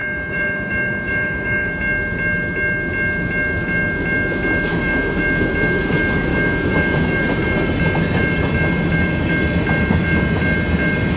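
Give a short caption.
Long freight train's wagons rolling past close by: a steady, heavy rumble of wheels on rail with occasional clicks and clunks, and a steady high-pitched tone sitting over it.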